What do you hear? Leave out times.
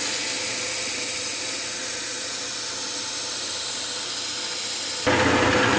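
Belt grinder's abrasive belt grinding the bevel of a forged cu mai (copper and high-carbon steel) knife blade held in a bevel jig: a steady, bright hissing rasp.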